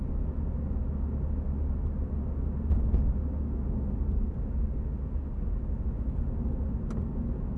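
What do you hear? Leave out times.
Steady in-cabin road and engine noise of a Mitsubishi Lancer Evolution X (CZ4A) cruising at expressway speed: a deep, even low rumble with a few faint ticks.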